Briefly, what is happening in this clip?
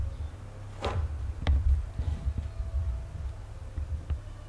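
Handling noise from a handheld camera being carried along: a low rumble on the microphone with a few scattered knocks and brushes.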